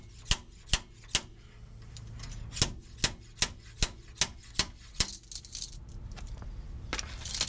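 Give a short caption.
Slide hammer clanking as it drives a very tight rear axle bearing out of a Ford 8.8 axle housing.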